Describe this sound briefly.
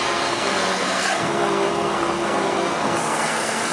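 Compressed-air spray gun hissing as it coats aluminium pans, over the steady hum of a spray-booth extraction fan.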